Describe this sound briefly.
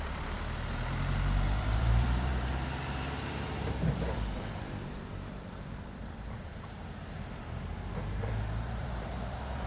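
Diesel engine of a loaded light dump truck pulling away and driving off.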